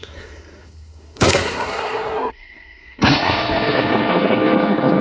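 Two single shots from an FN FAL .308 battle rifle, about two seconds apart, each followed by a long rushing tail of noise; the first tail cuts off abruptly.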